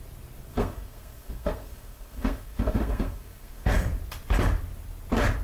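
A series of irregular knocks and clunks, roughly one a second, from kitchen items being handled at the stovetop; the loudest come in the second half.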